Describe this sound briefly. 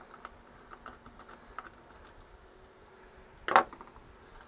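Light clicks and ticks of a screwdriver turning screws out of a 3D printer's carriage plate, with a few sharper knocks.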